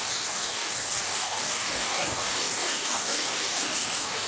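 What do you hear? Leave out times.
Floodwater rushing fast along a street and over the kerb in heavy rain: a steady, even rush of water.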